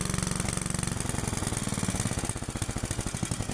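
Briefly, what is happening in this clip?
Antique Briggs and Stratton Model B single-cylinder engine running steadily with a fast, even firing beat.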